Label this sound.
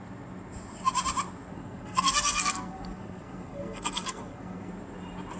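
goat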